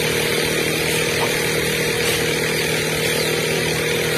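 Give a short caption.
A machine running steadily, a constant hum that neither rises nor falls.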